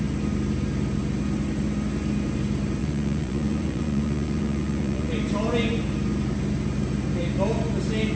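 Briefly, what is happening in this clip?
Forklift engine idling with a steady low hum that does not change.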